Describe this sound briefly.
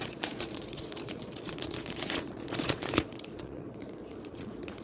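Thin plastic packaging bags crinkling and rustling as they are handled and opened by hand, with irregular crackles and occasional tearing.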